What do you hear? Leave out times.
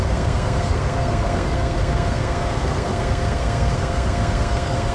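Cabin noise of a Bombardier Challenger 350 jet in descent: a steady rush of airflow and rear-mounted turbofan engines, with a heavy low rumble and a few steady hums running under it.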